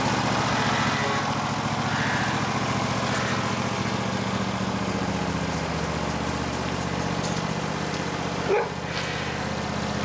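Husqvarna ride-on lawn mower's engine running steadily as the mower drives off, with a dog barking.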